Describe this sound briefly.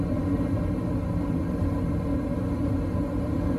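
Gas furnace running just after lighting, its new inducer fan motor and burners making a steady low rumble with no squeal: the replaced inducer motor runs perfectly quiet.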